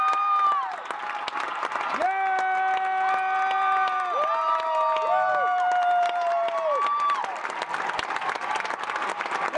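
Theatre audience applauding and cheering, with long, high-pitched screams held for a second or two each over the clapping.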